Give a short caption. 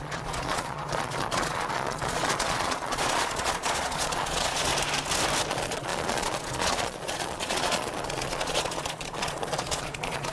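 Stiff brown paper web rustling and crackling as it is pulled by hand off its roll and threaded around the machine's steel rollers, with a steady low hum underneath.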